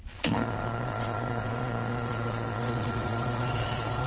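Wood lathe switched on with a click about half a second in, then its motor running with a steady hum as it spins a pen blank on the mandrel.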